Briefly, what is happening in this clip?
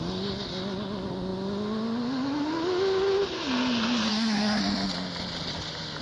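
Honda CBR600 inline-four motorcycle engine in a go-kart, revving hard as the kart accelerates.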